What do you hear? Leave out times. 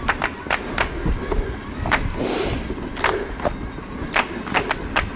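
Mountain bike rolling over a bumpy trail: irregular sharp knocks and rattles from the bike over a steady low rumble of tyres and wind.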